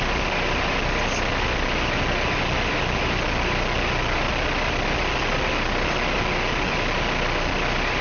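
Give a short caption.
Steady hiss-like noise with a low hum and no voice: the live video-call audio has dropped out while the guest is in mid-sentence, leaving only line noise.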